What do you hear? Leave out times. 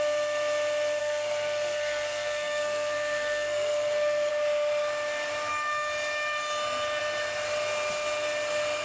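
CNC router spindle with its bit cutting grooves into a solid wood door panel: a steady whine over the noise of the wood being cut.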